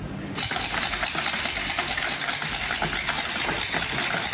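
Full-auto airsoft shotgun firing, a fast steady rattle of shots that starts about half a second in.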